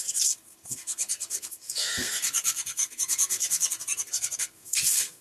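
Pencil eraser rubbing back and forth on paper in quick, even strokes, cleaning up stray pencil lines. A few louder swishes come near the end.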